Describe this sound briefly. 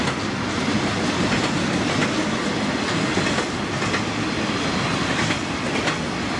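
Freight train of double-stack container cars and trailer flatcars rolling past in a steady rumble, its steel wheels clicking irregularly over the rail joints.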